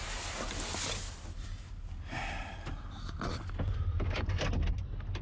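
Truck cab door being opened and someone moving through it: a rustling hiss at first, then several sharp knocks and thumps, the loudest near the end, over a steady low rumble.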